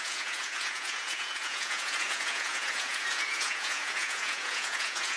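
An audience applauding steadily.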